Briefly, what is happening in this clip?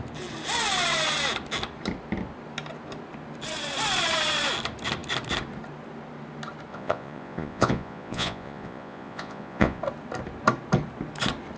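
Cordless drill driving screws into the stand's metal plate in two short runs, its pitch falling during each run as it slows.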